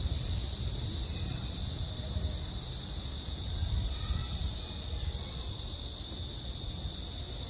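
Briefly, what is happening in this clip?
Steady, high-pitched chorus of insects chirping, with a low rumble underneath that fades gradually.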